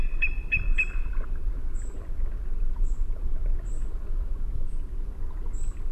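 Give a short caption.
Small birds singing.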